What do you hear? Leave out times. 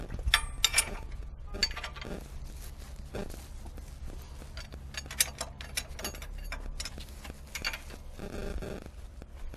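Wrenches tightening a bolt on the steel mounting bracket of a tractor hoe attachment: irregular metallic clicks and clinks as the bolt is worked down firmly.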